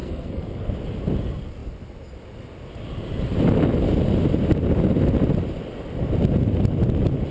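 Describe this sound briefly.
Airflow buffeting the microphone of a camera on a paraglider in flight.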